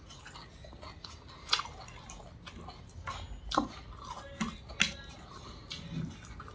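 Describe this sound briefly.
A man chewing a mouthful of chicken curry and rice eaten by hand, with wet lip-smacking and crunching bites of raw onion slice. The sound is a string of short, irregular smacks and clicks.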